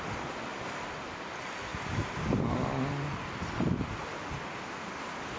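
Wind buffeting the microphone over the steady wash of Baltic Sea surf, gusting louder about two and a half and three and a half seconds in, with a brief low hum near the middle.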